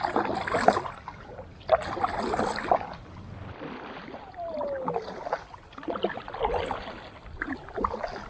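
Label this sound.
kayak paddle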